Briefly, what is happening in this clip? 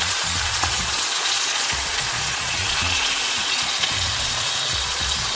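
Raw chicken pieces sizzling steadily in hot oil and sautéed onions in a non-stick wok, with a few scattered knocks.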